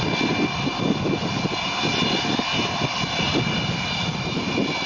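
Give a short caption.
Antonov An-124-100's four D-18T turbofans running at low power as the freighter taxis, a steady high-pitched whine over a rumble.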